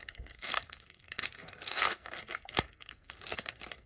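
Wrapper of an Upper Deck hockey card pack being torn open and crinkled: a run of sharp crackles and rips, loudest about two seconds in.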